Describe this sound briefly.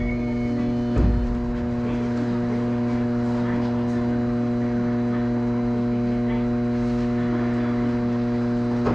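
Steady electrical hum inside a Hakodate City tram standing at a stop, its onboard equipment running while the car waits.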